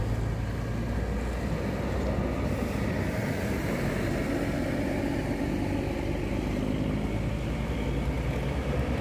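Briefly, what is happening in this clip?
Diesel intercity coach buses driving through a bend one after another, their engines running close by with tyre noise on the road.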